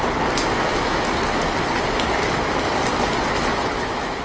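Heavy rain falling steadily: a dense hiss with a low rumble and scattered sharper drop hits, beginning to fade near the end.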